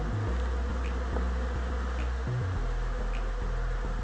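Honey bees buzzing as a steady hum from a dense crowd of bees close by.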